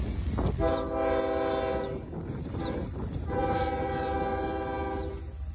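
Union Pacific diesel locomotive's multi-note air horn sounding two long blasts, the second a little longer, over the low rumble of the passing locomotive.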